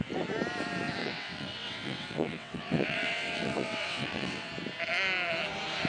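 A flock of sheep bleating, many calls overlapping, several of them long and quavering. Scattered short low knocks run underneath.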